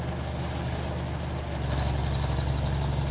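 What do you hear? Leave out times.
Old excavator's diesel engine running steadily while it works its log grapple, the engine getting louder late on. There is a single sharp click a little before that.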